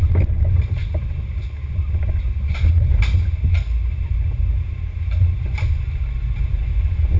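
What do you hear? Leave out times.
Scale RC crawler driving over a rough dirt trail, heard from its hood-mounted camera: a steady low rumble of vibration and wind on the microphone.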